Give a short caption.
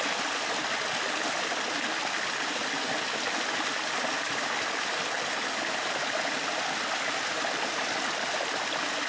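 Small stream running steadily over rocks, water splashing and trickling down a little cascade.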